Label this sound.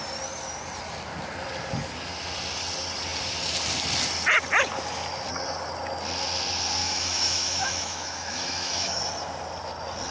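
dog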